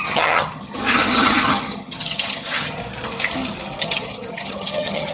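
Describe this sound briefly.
Water splashing and running in a stainless steel basin while things are washed and handled.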